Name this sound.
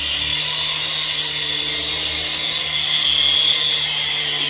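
toy helicopter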